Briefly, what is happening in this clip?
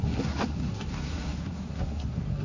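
Wind buffeting the microphone on a fishing boat in choppy water: a steady low rumble, with scattered light knocks and taps.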